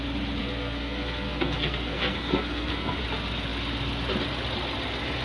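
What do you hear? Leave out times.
Diesel engine of a Hyundai crawler excavator running steadily while it loads soil into a tractor trailer.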